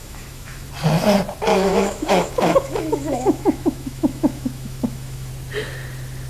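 A person laughing: a loud burst about half a second in that trails off into a run of short, falling ha-ha pulses, about four or five a second, fading out.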